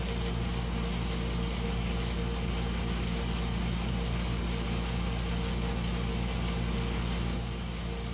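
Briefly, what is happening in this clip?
Steady mechanical hum with several held tones over a low rumble, slowly growing louder.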